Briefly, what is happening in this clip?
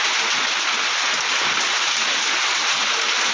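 Steady rain falling on trees and foliage: an even hiss of countless drops with no letup.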